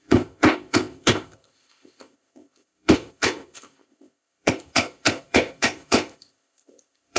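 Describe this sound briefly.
A bench chisel struck with a mallet, chopping out a hollow in a wooden block.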